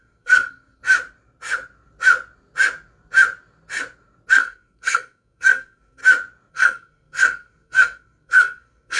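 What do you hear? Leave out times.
Powerful breath of fire through an O-shaped mouth.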